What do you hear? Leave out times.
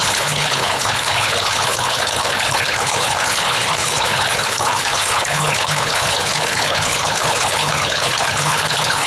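Water from a small tabletop fountain's spout trickling and splashing steadily into a pebble-filled basin, with a low hum underneath.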